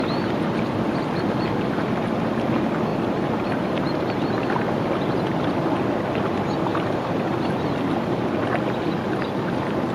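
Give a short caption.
Steady low drone of an inland cargo barge's engine under way, mixed with water noise.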